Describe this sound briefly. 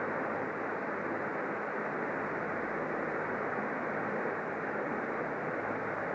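A steady, even hiss of background noise that does not change, with no other sound in it.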